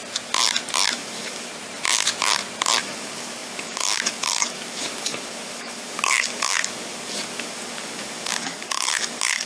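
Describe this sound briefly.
A blue plastic comb's teeth being strummed with a finger in short rasps, in pairs and threes, with the cat answering with short throaty animal noises.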